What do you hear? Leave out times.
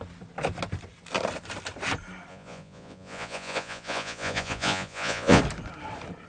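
Trim strip being pulled off a shuttle bus's overhead luggage bin: irregular clicks, snaps and knocks, with a few louder knocks scattered through.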